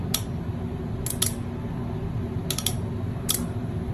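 Six or so short, sharp clicks, some in quick pairs, over a steady low electrical hum.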